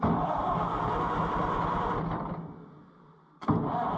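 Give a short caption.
Starter motor cranking the flooded engine of a Case VAC tractor in two long bursts.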